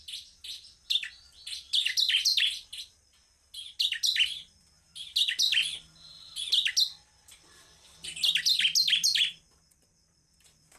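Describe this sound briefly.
Bar-winged prinia (ciblek) singing in repeated short bouts of fast, high chattering notes with brief pauses between them.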